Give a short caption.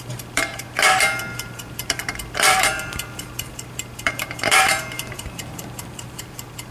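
Soviet AChS-1 aircraft cockpit clock's mechanical movement ticking fast and evenly, with about a dozen louder, sharp clicks at irregular intervals as its chronograph knobs are pressed.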